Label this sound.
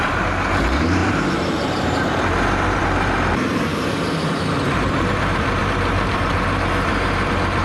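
tractor engine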